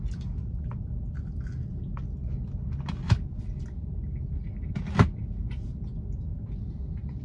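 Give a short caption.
A person chewing a mouthful of soft peanut butter cookie.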